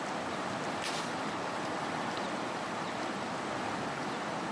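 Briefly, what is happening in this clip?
Shallow river rushing steadily over stones.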